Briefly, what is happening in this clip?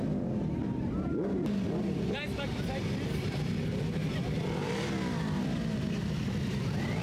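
Several motorcycle engines, mostly sportbikes, revving repeatedly, their pitch rising and falling in overlapping swoops.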